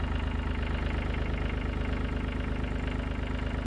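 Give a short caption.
Komatsu WA20-2E wheel loader's 1,200 cc three-cylinder diesel idling, heard from inside the cab.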